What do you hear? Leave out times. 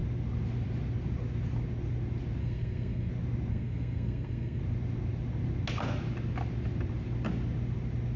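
Sharp plastic clicks and knocks as a new air filter is worked into a car's plastic air box housing.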